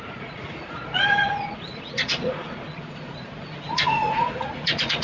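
A domestic cat meowing faintly, three short meows. Between them come a few sharp clicks, the loudest a quick run of clicks near the end.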